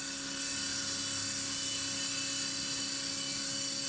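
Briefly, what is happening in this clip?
Single-axis double-blade CNC wood lathe running: a steady motor hum with several held tones under a constant high hiss as its blades cut the spinning wooden blank.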